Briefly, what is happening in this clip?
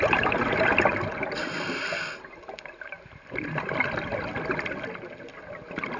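Scuba diver breathing through a regulator underwater.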